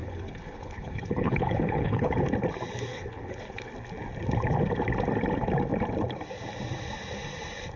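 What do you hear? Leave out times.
Scuba diver breathing underwater through a regulator.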